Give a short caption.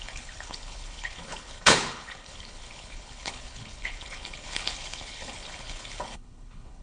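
Kitchen sounds.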